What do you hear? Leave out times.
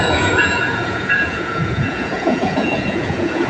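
Amtrak Pacific Surfliner bilevel passenger train rolling past.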